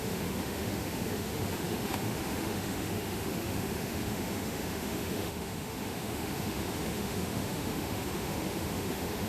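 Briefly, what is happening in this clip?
Steady rush of a small waterfall cascading over rocks into a pool, a continuous even roar of falling water.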